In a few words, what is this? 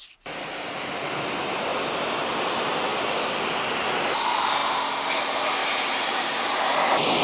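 pressure washer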